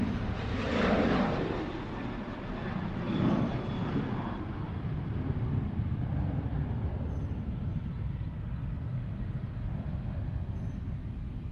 Soundscapes > Urban
Airport, Exterior, Orlando International (MCO) June 2024
Exterior, Orlando International Airport (MCO) 5 June 2024, around 7PM. Unprocessed stereo recording near a runway in the "Commercial Parking Lot" used by taxis, buses, and other shuttle services. You can hear passenger jets taking off and landing, some automobiles driving by, and taxi and uber drivers speaking in the background. Also some birds chirping along with other random sounds. The runways are oriented north to south. Microphones were facing east. I estimate the closest runway was about a mile away. That day the jets were approaching from the north and departing to the south. Edited to eliminate wind noise, but some remains. Volume raised. Otherwise, no EQ, Compression, or other processing was used. I would like to check it out.
Airport, Ambience, Exterior, Field-Recording, Passenger-jet